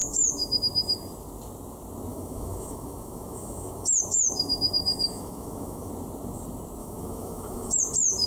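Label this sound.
blue tit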